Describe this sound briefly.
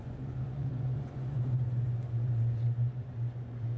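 Twin outboard motors on a center-console boat running at low speed.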